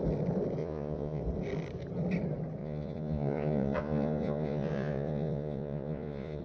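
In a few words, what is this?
skateboard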